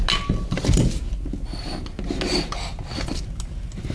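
Upper and lower receivers of a T15 paintball marker being handled and fitted back together: two sharp clicks in the first second, then faint rubbing and sliding of the parts against each other.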